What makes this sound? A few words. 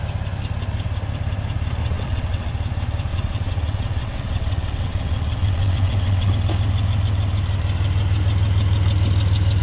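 vehicle engine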